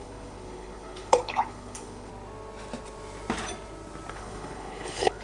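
Coconut milk being poured into a glass bowl on a kitchen scale: a faint trickle, with a few soft knocks against the bowl.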